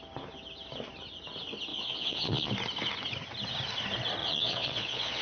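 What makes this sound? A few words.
chicks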